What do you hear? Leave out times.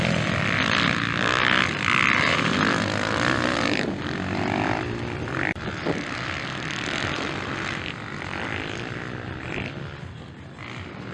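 Motocross dirt bike engines revving hard through corners and straights, the pitch climbing and dropping again and again as riders accelerate, shift and back off, in a series of loud passes.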